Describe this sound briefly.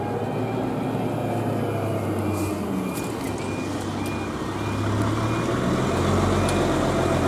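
Level crossing warning alarm pulsing as the barriers come down, over the steady low hum of road vehicle engines waiting at the crossing.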